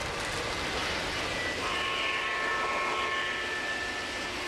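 O-scale model trains running on three-rail track with a steady rolling rumble. About two seconds in, a locomotive sounds a multi-tone whistle chord and holds it for about two and a half seconds.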